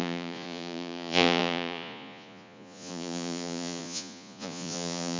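Aluminium fridge slide running out along its track and swinging on its pivot: a sliding rumble, a sharp knock about one and a half seconds in, then more sliding with a couple of clicks.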